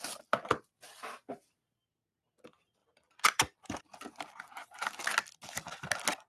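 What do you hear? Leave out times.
Plastic wrapping on a trading card box being torn open and crinkled: two spells of ripping and rustling.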